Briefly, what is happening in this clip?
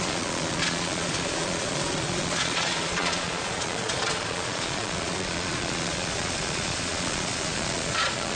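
Ride-on floor sweeper running: a steady rushing noise from its motors and rotating brushes on a concrete floor, with scattered small clicks and knocks of swept debris.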